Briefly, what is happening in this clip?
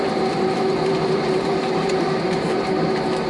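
Airbus A320 cabin noise while taxiing, heard inside the cabin: the jet engines at low thrust give a steady hum with several held tones over a background rush.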